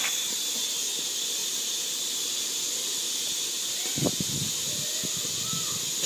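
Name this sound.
model steam locomotive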